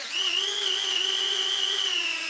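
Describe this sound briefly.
Small rotary tool with a polishing wheel whining as it polishes a brass ferrule, its pitch dipping and wavering as the wheel is pressed onto the metal.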